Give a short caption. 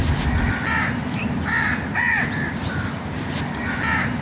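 A flock of house crows cawing.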